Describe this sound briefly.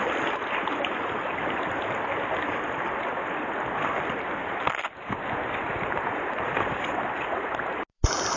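Shallow stream water flowing and rippling over stones, a steady rushing.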